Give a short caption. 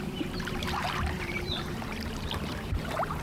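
Kayak paddle strokes: a wooden Greenland-style paddle dipping and pulling through lake water.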